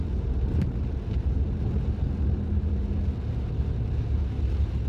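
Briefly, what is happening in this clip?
Car engine running steadily, heard from inside the cabin as a low hum whose pitch shifts a little now and then.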